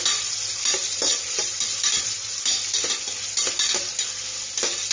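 Sliced onions sizzling as they fry in hot oil and ghee in a pressure cooker, stirred with a spatula that knocks and scrapes against the pot about three times a second at an uneven pace.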